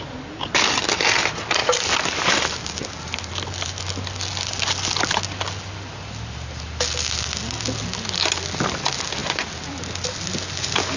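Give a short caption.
Crackling and crinkling in bursts as garlic cloves go into oil heating in a cast iron skillet over a small wood-burning camp stove.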